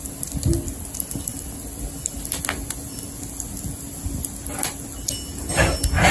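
Embers of a twig and brush bonfire crackling faintly, with scattered sharp pops, one louder about four and a half seconds in. Near the end a short rushing hiss rises over the crackle.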